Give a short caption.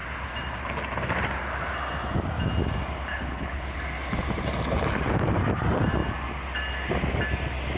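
Union Pacific EMD SD70ACe diesel locomotives pulling out with a loaded rock train.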